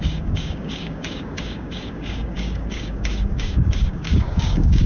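Fly line being stripped in by hand on the retrieve, rubbing through the fingers and rod guides in quick, even strokes of about five a second.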